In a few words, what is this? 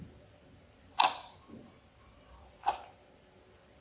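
slime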